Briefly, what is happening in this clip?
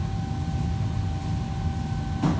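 Metal cookware clanking in a kitchen.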